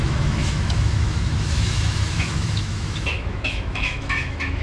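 Nasi goreng being stir-fried in a wok: a metal spatula stirring and scraping in the wok over a steady low rumble, with a run of sharp metal clinks in the second half.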